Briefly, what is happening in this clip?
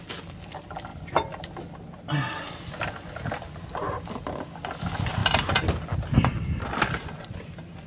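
Irregular small metallic clicks, clinks and rattles of hands working on a disc brake caliper, seating its slide pins and lining it up for its bolts.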